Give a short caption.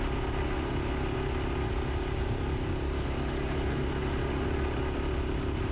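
Honda Super Cub C125's single-cylinder 125 cc four-stroke engine and exhaust while riding.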